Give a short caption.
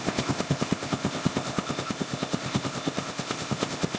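Allison Model 250 (Rolls-Royce M250) turboshaft engine running steadily: a rushing turbine noise with high whines, one of which slowly rises in pitch.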